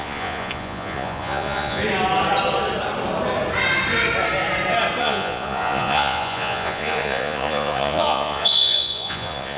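A basketball bouncing on a hardwood gym floor amid players' voices, echoing in a large sports hall. A brief high-pitched tone sounds just before the end.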